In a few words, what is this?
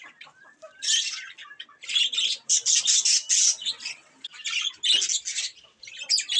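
budgerigar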